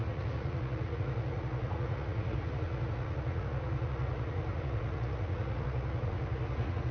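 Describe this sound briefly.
A steady low mechanical hum.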